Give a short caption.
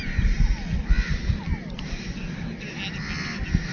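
Crows cawing repeatedly, with irregular low thumps on the microphone.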